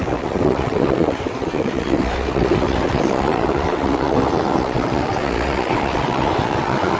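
Steady road traffic noise with wind buffeting the microphone.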